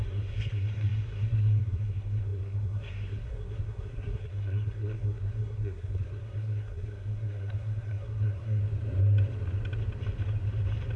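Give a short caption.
A Jeep driving along a snowy trail, heard from a hood-mounted camera: a steady low rumble of engine and wind buffeting the microphone.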